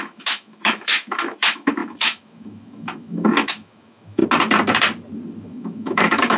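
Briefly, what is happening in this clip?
Small neodymium magnet balls clicking and snapping together as sheets of them are handled and pressed into place. The clicks come sharp and irregular.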